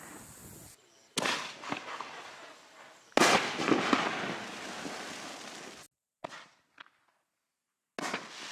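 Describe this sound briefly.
Six-shot 6-inch tiger-tail-to-break firework cake firing.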